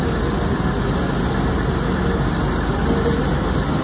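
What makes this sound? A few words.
car interior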